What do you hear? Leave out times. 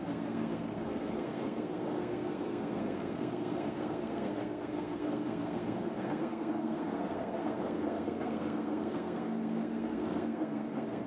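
Class 10 off-road race car's engine running at a steady idle.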